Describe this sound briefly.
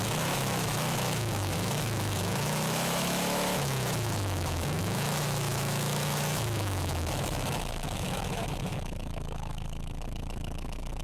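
Engine of a home-built car revved up and down several times.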